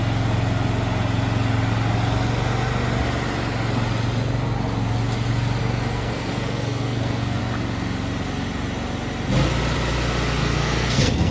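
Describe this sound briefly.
Ferris IS7000Z zero-turn riding mower's engine running steadily as the mower is driven and turned.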